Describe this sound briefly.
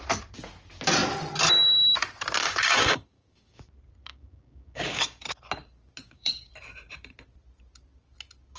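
Handling noises from small craft materials and tools.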